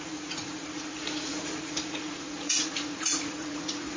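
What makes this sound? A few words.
spoon on bowl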